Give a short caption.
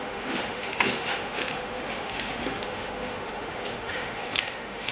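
Crisp rice crackers being crunched and chewed, in scattered short crunches, with a crinkle of the snack's plastic bag as another cracker is taken out.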